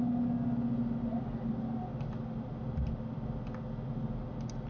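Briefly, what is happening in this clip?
Scattered sharp clicks of a computer mouse and keyboard over a steady hum.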